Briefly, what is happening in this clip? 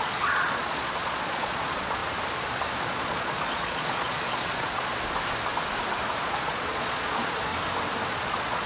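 Steady rain falling, an even hiss.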